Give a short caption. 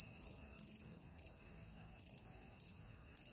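Crickets chirping.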